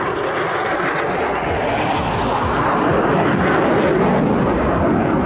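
Jet noise from a Hellenic Air Force F-16 Block 52+ fighter flying a display manoeuvre in afterburner: a dense, rough rushing sound that swells over the first few seconds and holds.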